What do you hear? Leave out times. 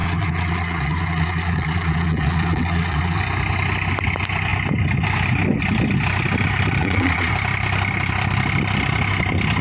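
Swaraj 855 tractor's three-cylinder diesel engine running steadily while its front dozer blade pushes soil across a ploughed field.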